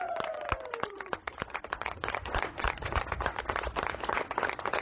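Small crowd applauding with dense, uneven hand claps, with a long drawn-out cheer trailing off in the first second or so.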